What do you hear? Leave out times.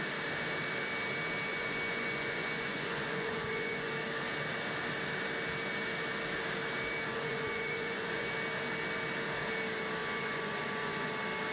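A Hoover carpet and upholstery shampooer running steadily, its upholstery hand tool working over a cloth couch cushion. The motor's steady whine sits over an even rush of suction.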